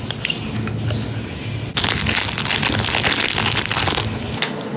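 Metal spoon stirring thick liquid soap in a small glass bowl, with faint sticky squishing clicks. About two seconds in, a loud dry crackling rattle starts as black glitter is shaken into the bowl, and cuts off suddenly about two and a half seconds later.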